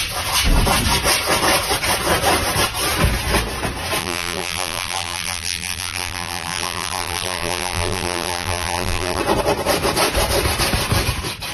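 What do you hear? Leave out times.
Paintbrush bristles scrubbing paint onto a stretched canvas: faint, continuous rubbing and scratching, stroke after stroke.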